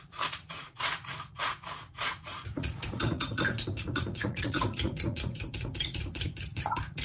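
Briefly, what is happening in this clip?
Chopsticks beating raw eggs in a ceramic bowl, a fast steady clicking, after a few scattered taps and clinks.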